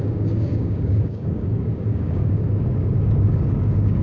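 Sportfishing boat's engines running with a steady low drone over a rush of water along the hull.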